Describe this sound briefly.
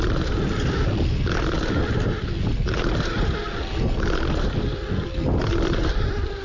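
Wind rumbling and buffeting on the microphone while riding a bike, the level rising and falling in gusts, with road and tyre noise underneath.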